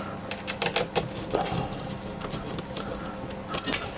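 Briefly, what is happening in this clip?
Small hand screwdriver tightening mounting screws through a computer motherboard.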